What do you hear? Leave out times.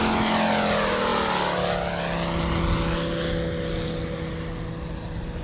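Radial engine of a large-scale RC Grumman F4F Wildcat (Moki 250, scale three-blade prop) running at steady power on a low flyby.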